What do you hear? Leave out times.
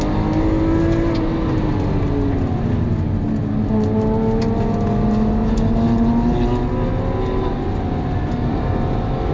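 Porsche 911 (997) flat-six engine heard from inside the cabin at track pace, its note holding high for long stretches, climbing under acceleration and dropping as the car slows for corners, over steady road rumble.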